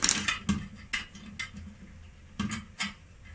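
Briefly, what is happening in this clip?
Hand tools clinking and tapping against the sheet-metal chassis and parts of an inverter, a screwdriver and pliers at work on screws and wiring: scattered irregular clicks.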